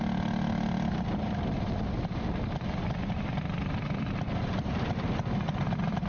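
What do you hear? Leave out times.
A small winged sprint car's engine heard from onboard while racing on a dirt oval. It runs hard.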